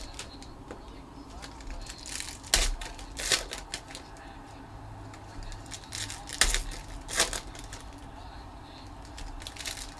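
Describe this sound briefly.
Donruss Elite football card packs being torn open and their wrappers crinkled by hand.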